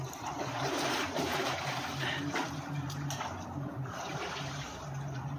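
Pool water lapping and splashing as a swimmer moves through it and ducks under, over a low hum that comes and goes.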